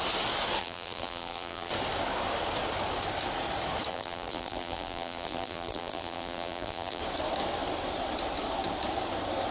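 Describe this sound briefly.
G-scale model freight train, pulled by two USA Trains NW2 locomotives, rolling past close by: a steady running rumble with many sharp, irregular clicks as the wheels cross the rail joints.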